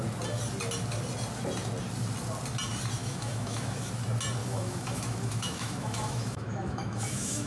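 Metal teppanyaki spatulas scraping and tapping on a steel griddle as garlic fried rice is gathered up, with a light sizzle and many short clicks over a steady low hum.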